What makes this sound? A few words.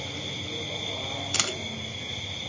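room tone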